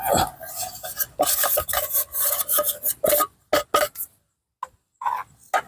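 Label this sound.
mess tins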